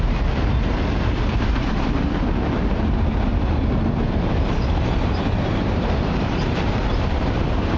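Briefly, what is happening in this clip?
Freight train of autorack cars rolling past at steady speed: a continuous rumble and clatter of steel wheels on rail.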